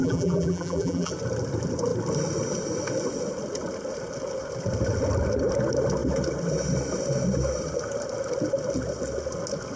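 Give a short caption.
Scuba diver breathing underwater through a regulator: a short hiss on each inhale.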